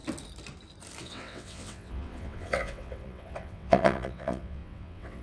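Light plastic knocks and clinks of a citrus juicer and its clear jug being handled on a wooden table: a few scattered strokes, the sharpest about three and a half seconds in and another near the end.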